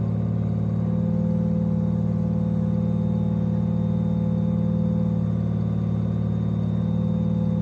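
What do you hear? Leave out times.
A log truck's diesel engine running steadily and loud while it powers the truck's hydraulic knuckle-boom log loader.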